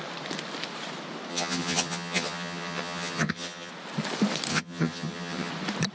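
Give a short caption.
Dry brush and twigs crackling and rustling underfoot as someone pushes through a thicket on foot.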